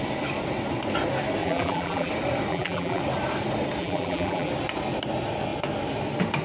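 Long metal spatula scraping and clinking against a steel karahi as thick shrimp karahi gravy is stirred, with irregular clicks over a steady rushing background noise.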